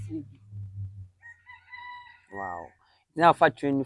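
A rooster crowing once in the distance: one long held call starting about one and a half seconds in, dropping to a lower, louder note at its end.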